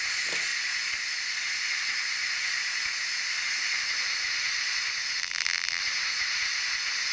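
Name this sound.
steam hiss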